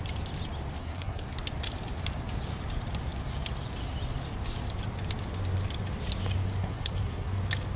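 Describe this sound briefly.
Charcoal fire in a trompo grill crackling faintly, scattered small pops and ticks over a low steady hum.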